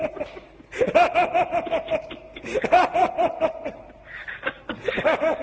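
A man laughing hard in repeated bouts of quick ha-ha pulses, with short breaks between the bouts.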